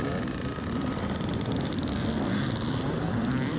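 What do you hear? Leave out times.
FPV quadcopter motors and propellers whining, the pitch rising and falling quickly with the throttle.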